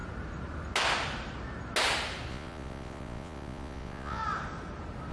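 Two sharp hand claps about a second apart, each trailing off in a short echo, the paired claps of Shinto shrine worship. A few seconds later a crow gives one short caw.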